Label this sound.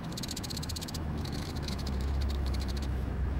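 pen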